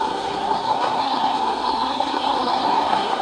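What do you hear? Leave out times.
Helicopter engine and rotor noise growing steadily louder as it comes in low to land close by, with a shifting, sweeping hiss in the upper range.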